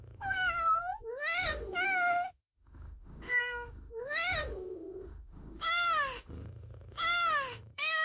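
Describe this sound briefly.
Cat meows and purring from Google Search's "cat" Easter egg. About twenty short meows, each rising and falling in pitch, come one after another at uneven gaps, with a low purr between them after the first two.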